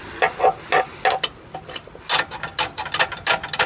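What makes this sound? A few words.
metal clicks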